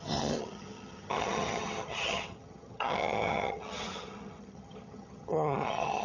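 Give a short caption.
A person breathing, with about six noisy breaths spaced out, a few of them loud.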